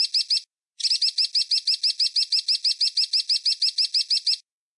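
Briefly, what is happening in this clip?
Eagle calling.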